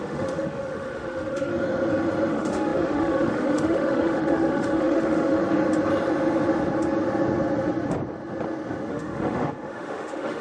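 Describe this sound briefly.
Kenworth semi tractor's diesel engine idling steadily, heard close beside the cab.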